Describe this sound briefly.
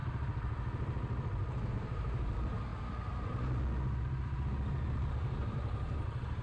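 Royal Enfield motorcycle running steadily on the move, under a loud continuous low rumble, with a steady high tone throughout.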